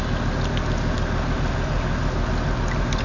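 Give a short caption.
Steady low drone of a Rhine cargo barge's diesel engine, an even, unchanging hum.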